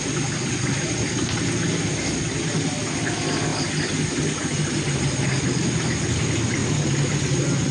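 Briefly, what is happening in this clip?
Steady rush of circulating water in a saltwater reef aquarium, with a faint steady high whine over it.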